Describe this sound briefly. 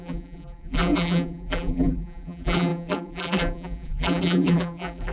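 Ratchet wrench tightening bolts.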